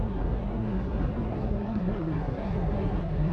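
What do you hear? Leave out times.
AH-64 Apache attack helicopter flying overhead: a steady drone of rotor and turbine noise.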